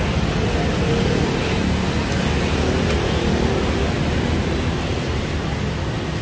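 Steady city street noise at night: a low rumble of traffic with faint chatter from people at the sidewalk tables.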